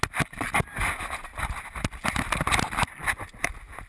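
Handling noise from a GoPro camera rubbing and bumping against a jacket: irregular scrapes, knocks and thumps.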